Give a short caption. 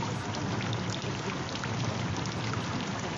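Steady rain, an even hiss dotted with many small drop ticks.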